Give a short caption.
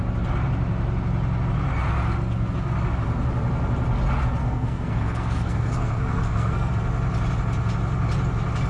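Case tractor engine running steadily while pulling a spiked field aerator.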